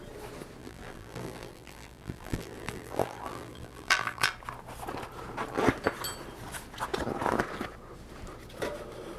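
A rubber bicycle tire being worked by hand onto a wheel rim: irregular rubbing and scraping of the tire bead against the rim, with scattered clicks and knocks as the wheel is turned.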